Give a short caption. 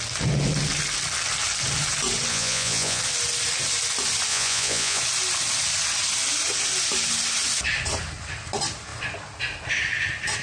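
Fresh fenugreek leaves sizzling in hot oil in a wok.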